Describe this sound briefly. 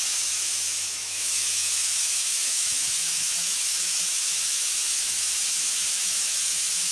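Compressed air hissing loudly and steadily from an air tool, broken by a few short dips as the flow is eased off.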